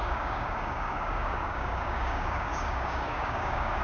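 Steady outdoor background noise with a low rumble, and a few faint bird chirps, one right at the start.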